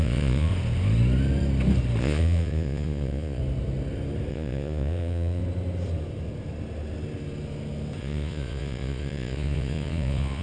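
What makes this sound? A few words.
motorcycle engine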